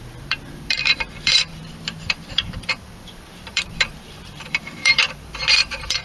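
Aluminium cycloid converter ring of a Trane scroll compressor being worked back into the compressor housing by hand: irregular metal clicks and clinks as it knocks against the scroll and housing, in clusters about a second in and again between five and six seconds in.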